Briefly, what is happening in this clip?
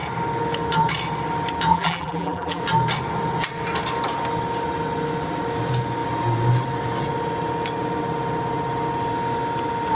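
Power hammer striking a red-hot steel axe head between its dies in separate blows, over the machine's steady high-pitched hum.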